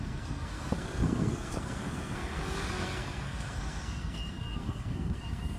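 Road traffic and engine rumble, steady throughout, with a thin, steady high-pitched tone that comes in about three and a half seconds in.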